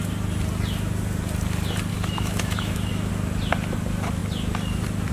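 Hands handling a raw fish and sticky jackfruit pulp, with a few short clicks and one sharper click a little past the middle. Underneath runs a steady low hum, and a short falling chirp repeats about once a second.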